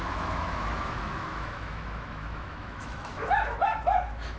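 Maltese dog barking three times in quick succession, short high yaps, about three and a half seconds in, while the dogs play with toys.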